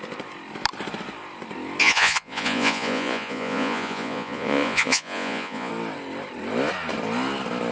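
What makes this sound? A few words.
snowbike engine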